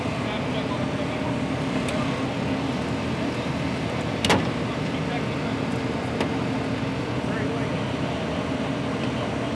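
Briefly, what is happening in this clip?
Steady engine drone of emergency vehicles and rescue equipment running at a crash scene, with rescue workers talking in the background.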